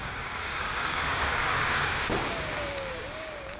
白西里, Tongxiao Township - walking in the Street
Traditional temple fair, Fireworks and firecrackers sound
Miaoli County, Tongxiao Township, 9 March 2017